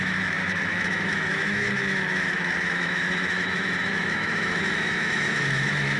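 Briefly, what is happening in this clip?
Multirotor drone's electric motors and propellers running, heard close from the drone's own onboard camera: a loud, steady high hum, with lower tones that shift in pitch a few times as the motor speed changes.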